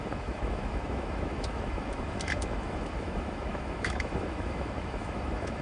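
A car driving, with a steady low rumble of engine and road noise and a couple of small sharp clicks about two and three and a half seconds in.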